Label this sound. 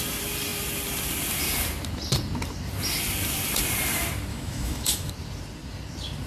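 door-lock switch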